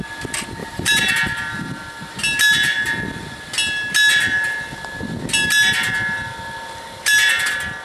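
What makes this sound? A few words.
level crossing bell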